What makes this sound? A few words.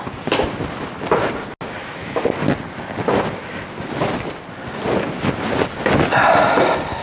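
footsteps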